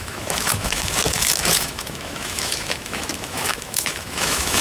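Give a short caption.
Birch bark being cut with a knife and peeled from a fallen birch log.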